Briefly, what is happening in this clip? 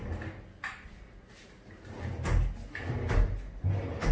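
MDF kitchen cabinet drawers being slid open and pushed shut one after another.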